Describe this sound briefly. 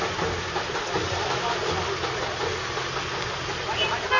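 A car engine idling with a steady low hum, under the voices of a crowd talking.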